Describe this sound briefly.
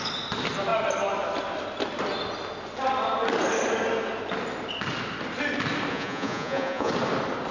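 Basketball bouncing on a sports-hall court during live play, under steady indistinct voices, all echoing in the large hall.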